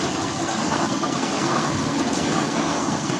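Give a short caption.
Steady rain falling, an even hiss, with a faint steady low drone underneath.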